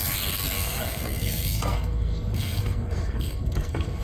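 BMX bike's rear hub freewheel ticking rapidly as the bike coasts close by, with one sharp knock a little before halfway.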